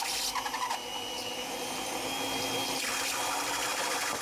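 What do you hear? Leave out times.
Electric stand mixer beating butter and sugar at high speed, creaming them until pale and fluffy.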